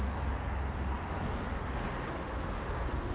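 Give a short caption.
Riding a Talaria Sting R electric dirt bike: steady wind rush and road noise on the action camera's microphone.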